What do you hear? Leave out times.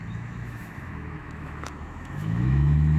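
2019 Chevrolet Camaro 1LT's 3.6-litre V6 through a Magnaflow Race Series axle-back exhaust.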